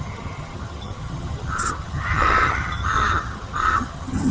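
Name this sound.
crow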